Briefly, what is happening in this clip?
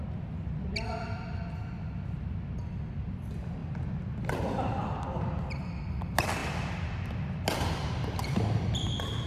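Badminton rally on an indoor court.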